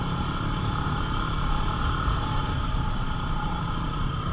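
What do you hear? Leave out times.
Yamaha WR250R's single-cylinder four-stroke engine running steadily while riding, heard with a heavy low rumble.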